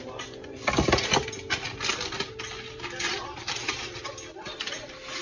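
Paper soup-mix packet crinkling and rustling as it is opened, then dry onion soup mix shaken out of it into a stainless steel stockpot, with a louder crackle about a second in.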